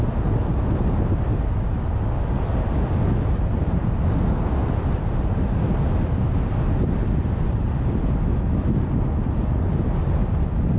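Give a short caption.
Car driving along a road: steady road noise with wind blowing on the microphone.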